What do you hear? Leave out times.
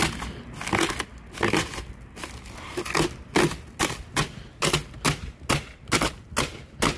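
Dull kitchen knife sawing at stretched plastic wrap on a toilet tank, a sharp crackling snap with each stroke. The first few strokes are irregular.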